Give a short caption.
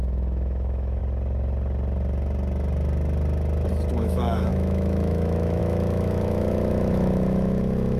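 Earthquake Sound Tremor X124 12-inch subwoofer playing a test-tone sweep in free air. A deep bass tone climbs slowly from about 20 Hz toward 40 Hz, with a buzzy layer of overtones rising along with it. It grows louder.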